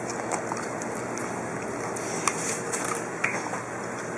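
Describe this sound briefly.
Norwegian Elkhound puppy chewing a carrot out of a rubber Kong toy: scattered crunches and sharp clicks over a steady hiss.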